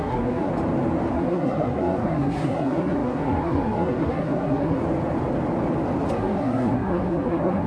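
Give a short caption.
Cabin noise inside a Boeing 737-800 climbing out after takeoff: the steady drone of its CFM56 jet engines and rushing airflow, with a low hum underneath.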